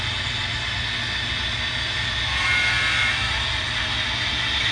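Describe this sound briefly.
HO scale model locomotives running on track: a steady, hiss-like whir of motors, gearing and DCC sound-decoder locomotive sounds.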